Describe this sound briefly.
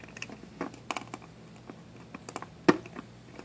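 A cat chewing and biting on the bristled gum-massager post of a cat massager toy: irregular soft clicks and ticks of teeth on the post.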